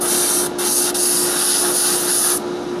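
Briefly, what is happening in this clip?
Airbrush hissing as it sprays paint onto a small diecast body, in many short, quick bursts.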